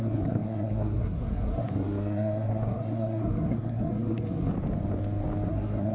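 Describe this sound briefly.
Motorboat engine running steadily at towing speed, a constant drone with a whine that wavers slightly in pitch, over the rush of the wake and wind on the microphone.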